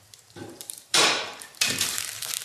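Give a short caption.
Wood fire crackling in a small stove firebox.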